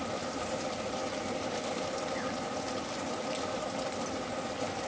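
A faint steady background hum, with a few soft snaps as leaves are picked off green stems by hand.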